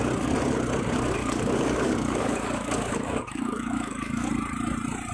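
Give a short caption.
Motorcycle engine running steadily while the bike rides over a rough stone and dirt track.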